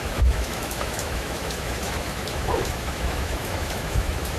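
Steady rain falling, with faint scattered drip ticks and one low thump about half a second in.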